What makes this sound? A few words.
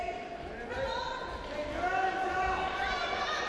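crowd shouting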